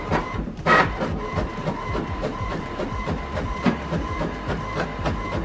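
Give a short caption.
HP Envy 6020e inkjet printer printing a colour page.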